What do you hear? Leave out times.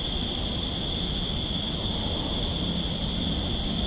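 Steady, high-pitched trilling of crickets, unchanging throughout.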